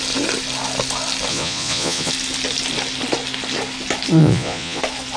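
Food sizzling steadily on a round grill pan over a portable gas stove, with small crackles. About four seconds in, a brief falling vocal sound from the man eating.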